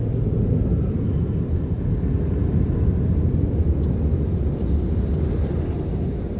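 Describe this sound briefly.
Sonny's car wash tunnel dryer blowers running, a loud steady rumbling rush heard from inside the car.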